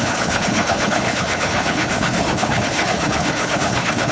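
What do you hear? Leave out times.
Clutch facing weaving machine running.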